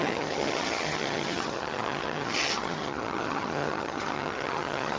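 Lake water lapping against a kayak, with wind on the microphone, and a short hiss about two and a half seconds in.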